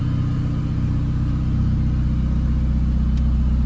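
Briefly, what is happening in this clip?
Ferrari 488 Pista's twin-turbocharged V8 running steadily at low revs, a deep even rumble with no revving.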